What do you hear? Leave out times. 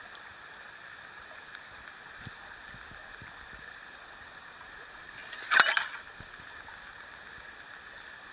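Steady chorus of insects trilling in several high, even tones over the faint rush of river water.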